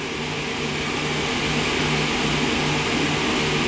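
Steady background hiss with a faint low hum, slowly getting a little louder.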